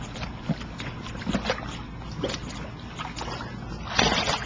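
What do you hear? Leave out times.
Water splashing and sloshing in a shallow plastic kiddie pool as a dog thrashes and lunges through it after a floating toy.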